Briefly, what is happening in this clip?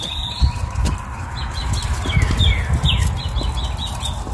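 Easter Egger and White Leghorn hens clucking and chirping softly as they feed, in many short calls.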